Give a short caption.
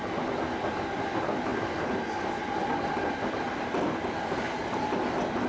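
JR East E231 series electric commuter train running along the line at speed, heard from inside the front car: a steady rumbling running noise with faint steady whining tones over it.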